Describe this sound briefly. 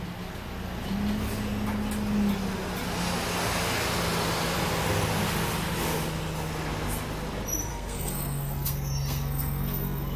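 Alexander Dennis Enviro200 bus's diesel engine running, heard from inside the saloon, its pitch stepping up and down as the bus moves off and changes speed.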